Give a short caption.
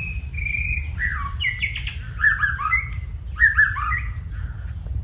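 Steady high-pitched drone of forest insects.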